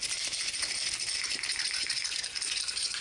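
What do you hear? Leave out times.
Aerosol cleaner sprayed onto outboard carburetor parts.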